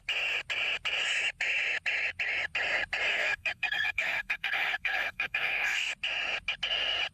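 Kingfisher nestling's harsh, hissing begging rasps, repeated about three times a second.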